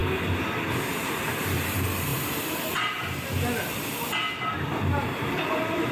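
Steady workshop machine noise: a low rumble with an uneven beat and a hiss that swells for a couple of seconds about a second in, then again near the end.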